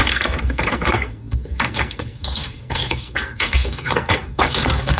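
Paper trimmer in use: its blade carriage sliding and clicking along the plastic rail as it cuts paper, heard as a run of irregular clicks and knocks, with the paper being handled.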